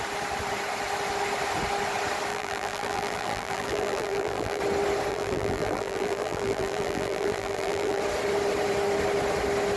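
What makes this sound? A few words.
drilling rig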